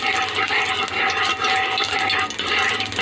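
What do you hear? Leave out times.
Cooking oil heating in an aluminium pot.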